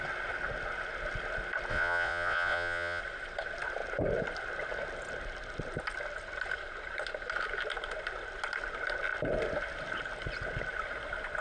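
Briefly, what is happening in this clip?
Underwater hockey play heard underwater in a pool.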